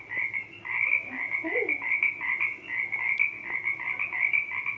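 Frog croaking in a fast, continuous pulsing trill.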